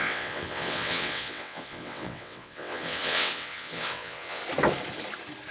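Wind on the microphone and sea water sloshing against a small boat's side, with a sharp knock about four and a half seconds in.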